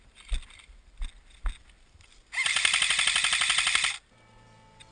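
Airsoft gun firing one full-auto burst of about a second and a half, a rapid, even string of shots. It is preceded by three sharp knocks.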